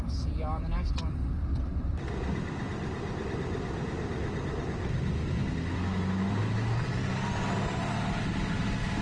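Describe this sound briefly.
A pickup truck being driven, heard from inside the cab: steady engine and road noise.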